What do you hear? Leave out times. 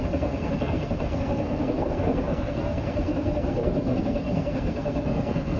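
Narrow-gauge steam locomotive No.3 'Sir Haydn' running along the line, heard from the footplate.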